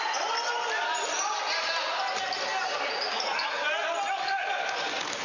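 A basketball bouncing on a hardwood court during live play, with players and spectators calling out, all ringing in a large sports hall.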